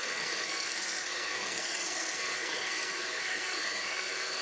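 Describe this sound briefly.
Electric hand mixer running steadily with a motor whine, its beaters whipping egg whites and sugar into a stiff meringue in a metal bowl.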